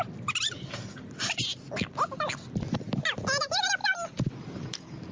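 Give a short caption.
Sped-up character voices: rapid, high-pitched chattering speech too fast to make out.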